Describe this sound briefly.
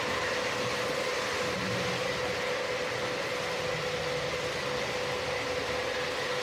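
Electric model trains running around a layout.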